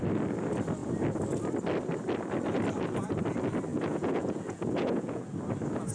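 Avro Lancaster bomber's four Rolls-Royce Merlin V12 piston engines droning steadily as it flies past overhead, with wind buffeting the microphone.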